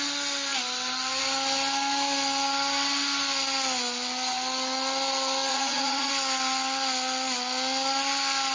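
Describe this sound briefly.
Electric hand angle grinder converted into a grass cutter with a rubber-strip blade, running continuously with a steady whine.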